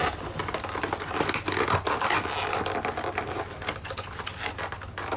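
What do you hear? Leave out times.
Small plastic doll accessories being picked and pried out of a moulded plastic packaging tray: irregular light clicks and rustling of the plastic.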